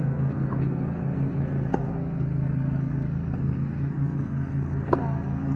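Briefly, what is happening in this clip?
Tennis racket strikes on the ball during a rally.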